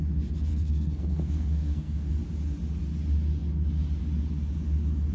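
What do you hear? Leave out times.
A steady low hum.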